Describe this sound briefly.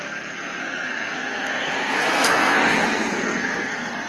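A vehicle passing by.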